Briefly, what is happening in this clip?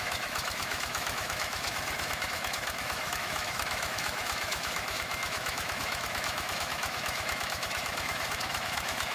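Single-cylinder Yanmar diesel engine of a Quick G1000 two-wheel hand tractor running steadily with a rapid, even firing beat, under load as it drags a leveling board through paddy mud.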